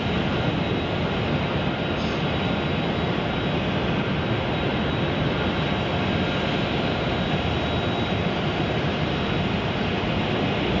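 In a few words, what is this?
jet engine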